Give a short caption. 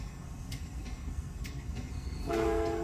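Caltrain commuter train's multi-tone horn sounding the grade-crossing signal: long, long, short, long. A steady rumble of the moving train runs underneath.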